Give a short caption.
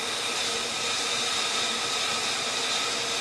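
F-35C's Pratt & Whitney F135 turbofan running on deck with a high whine over a rushing noise.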